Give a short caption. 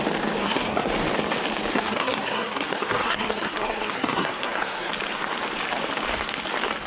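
Mountain bike rolling along a dirt trail, a steady rushing noise of tyres on the ground.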